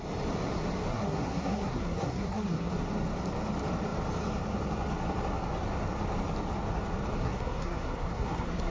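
Steady rush of a swollen, fast-flowing mountain river in the rain, with a few faint ticks scattered through it.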